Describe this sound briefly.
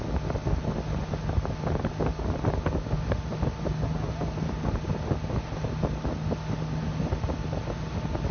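Motorboat engine running steadily at towing speed, a constant low drone, with wind buffeting the microphone and the wake rushing behind the boat.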